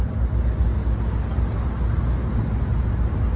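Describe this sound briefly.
Heavy diesel engines running with a steady low rumble: an excavator working its boom beside an idling tipper lorry.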